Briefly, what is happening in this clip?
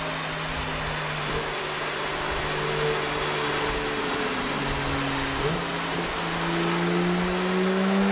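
2020 Porsche 718 Spyder's 4.0-litre naturally aspirated flat-six, breathing through a Tubi Style catback exhaust, running on a chassis dyno.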